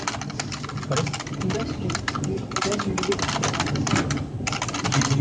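Fast typing on an i-Rocks Crystal (IK6) USB keyboard with a clear plastic case: a rapid, continuous clatter of key clicks, with a brief pause about three quarters of the way through.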